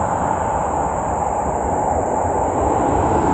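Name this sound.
insects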